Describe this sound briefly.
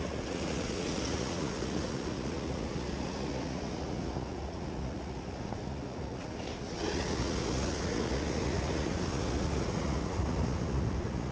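Ocean surf washing against the boulders of a rock jetty, with wind buffeting the microphone.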